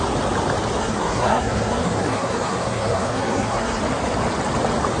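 Creek water rushing steadily over rocks in a small cascade: a continuous, even white-water rush.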